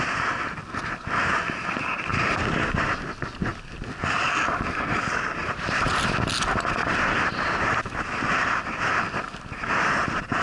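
Fabric rustling and scraping against a body-worn camera in irregular swells, with scattered clicks and knocks.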